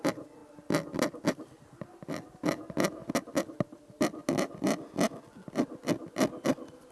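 Steel engraving stylus scratching lines into a hardened lacquer surface in short, quick strokes, about three a second.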